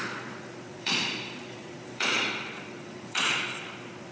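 Axe chops on wood, four sharp strikes a little over a second apart, each ringing out with a long echo through an arena's sound system.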